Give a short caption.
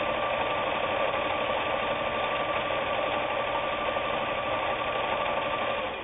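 Kenmore 158.19802 sewing machine running steadily while it sews a cam-driven decorative stitch pattern.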